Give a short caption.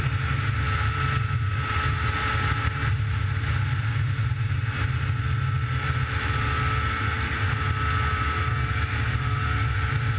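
Snowmobile engine running at a steady speed under way, heard loud from on board.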